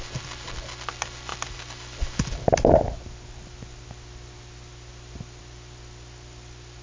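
Light typing on a computer keyboard, a scatter of soft key clicks, over a faint steady electrical hum. About three seconds in comes a brief, low, muffled rumble, the loudest sound.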